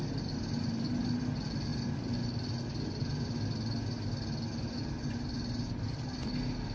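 A steady low rumble of background noise with no distinct events.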